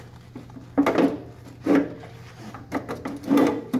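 Slide tray of an RL600 lift carriage being pushed along its slide rails into the frame, giving a few short scraping, rubbing knocks, loudest about a second in, at two seconds and near the end. A faint steady low hum runs underneath.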